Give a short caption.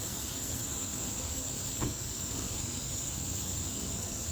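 Steady high-pitched insect drone over a low, even rumble of background noise.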